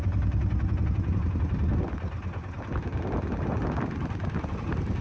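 Auto-rickshaw engine running steadily as it drives along, easing off about two seconds in.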